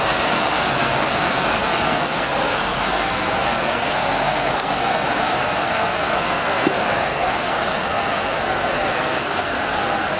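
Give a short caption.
Floodwater rushing along a street: a steady rushing noise.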